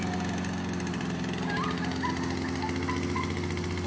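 Victa 505 Pro petrol lawn mower engine running steadily at an even speed while the mower is pushed across the lawn.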